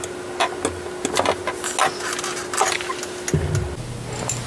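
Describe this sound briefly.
Fingernails and a small plastic scraper picking and scraping at a sticker on the metal top plate of a Pioneer DJM-400 mixer: irregular small clicks and scratches.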